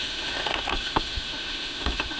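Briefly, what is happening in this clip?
Small electric motor of a Dapol N gauge M7 tank locomotive whirring steadily and high as it pulls two coaches, its wheels spinning: the light locomotive is slipping under the load.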